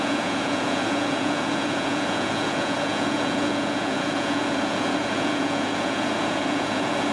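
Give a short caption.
Caterpillar TL943C telehandler's diesel engine running at a steady pitch with an even, unchanging hum.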